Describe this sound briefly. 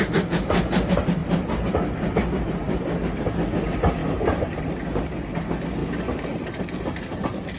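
Stroudley 0-6-0 tank steam locomotive pulling away with a train.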